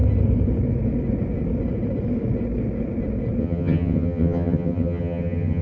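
A steady low rumble, with two faint clicks about three and a half and four and a half seconds in.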